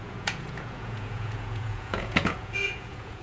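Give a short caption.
Irregular light clicks and taps of a table fan's plastic motor back cover being pressed into place and screwed on with a screwdriver.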